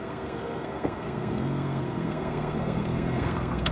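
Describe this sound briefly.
Car engine idling, heard from inside the cabin.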